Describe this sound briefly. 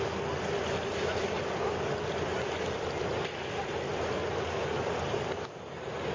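Steady, loud rushing noise like wind, with a low hum running through it.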